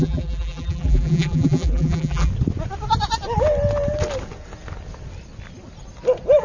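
Two bleats from a mixed flock of sheep and goats: one about two and a half seconds in that ends on a held note, and a wavering one near the end. Beneath them is the low scuffle of the flock walking on the road.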